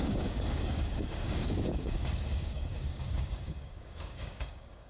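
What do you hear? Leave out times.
Two-car Ibara Railway IRT355 diesel railcar running past.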